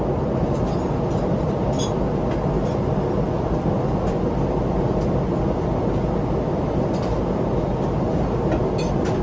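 Steady cabin noise of a Boeing 777-300ER in flight while descending, an even rush of engine and airflow noise. A few faint light ticks sound over it, about one and a half seconds in and again near the end.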